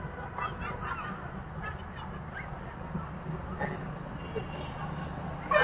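Outdoor background: a steady low rumble with faint, distant voices. Just before the end a loud, held tone with strong overtones starts.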